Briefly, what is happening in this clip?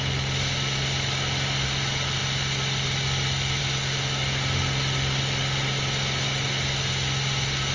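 Cirrus SR22's six-cylinder piston engine and propeller running steadily in flight, picked up by a camera mounted outside the aircraft. It holds a constant, even drone throughout.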